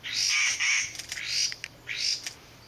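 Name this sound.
bird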